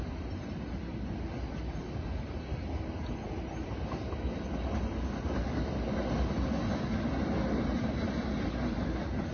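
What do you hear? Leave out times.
Loaded flatcars of a freight train rolling past close by, their steel wheels rumbling and clattering steadily on the rails.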